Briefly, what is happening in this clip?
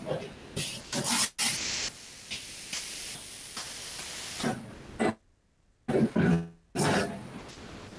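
Short, scattered faint noises on an open video-call microphone.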